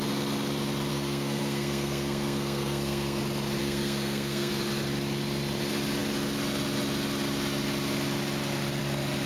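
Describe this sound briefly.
Cabin noise of a light propeller aircraft in its climb just after takeoff: the engine and propeller make a loud, steady drone with several even low hums layered together.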